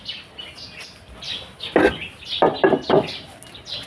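Small birds chirping with many short, falling calls, and four loud thumps in quick succession between about two and three seconds in.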